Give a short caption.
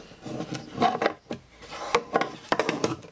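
A cordless drill runs briefly and stops. After a short gap come faint, irregular metal clicks and scrapes: an adjustable wrench turning male air-hose couplers, which cut their own threads into soft plywood.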